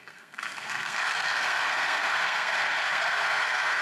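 Audience applauding, starting about half a second in, swelling quickly and then holding steady.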